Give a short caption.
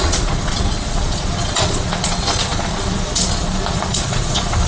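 Sago murukku deep-frying in hot oil in a steel kadai on a medium flame: a steady sizzle with scattered crackles. A metal skimmer clinks and scrapes in the pan.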